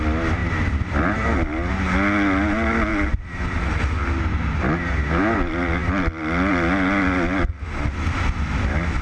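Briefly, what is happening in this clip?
Motocross bike engine being ridden hard around a dirt track, the revs climbing and falling over and over through gear changes and corners, with the throttle shut briefly several times. A steady rumble of wind on the microphone runs underneath.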